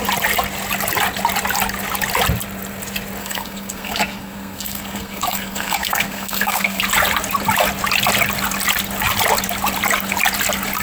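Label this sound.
water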